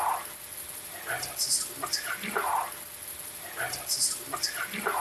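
A short voice-recorder snippet played back on a loop, repeating about every two and a half seconds: a faint, unintelligible voice-like sound followed by a sharp hiss. It is the recording that the investigators take for a spirit voice (EVP).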